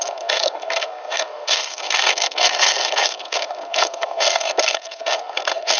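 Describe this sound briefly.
Crinkling and rustling of a non-woven tote bag and the plastic toy packaging inside it as items are pulled out, an irregular run of quick crackles that goes on throughout.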